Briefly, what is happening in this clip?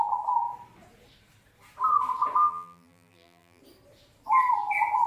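Zebra dove (perkutut) cooing.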